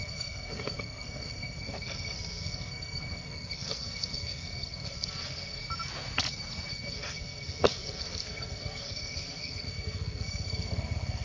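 Steady, high-pitched insect drone made of two held tones, with scattered soft ticks and a single sharp click about seven and a half seconds in; a low rumble builds near the end.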